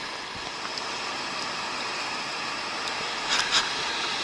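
River water rushing over shallow rapids, a steady even hiss, with two brief scuffs about three and a half seconds in.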